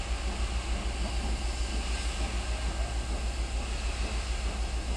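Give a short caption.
GWR Castle class 4-6-0 steam locomotive No. 5043 drawing closer at low speed.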